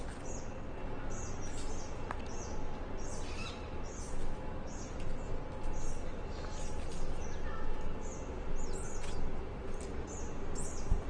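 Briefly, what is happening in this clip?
Birds chirping: many short, high chirps in quick succession, over a steady low background hum.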